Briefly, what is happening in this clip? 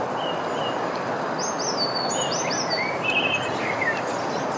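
Steady rush of water from a small waterfall over a weir, with small birds chirping in short high bursts at intervals above it.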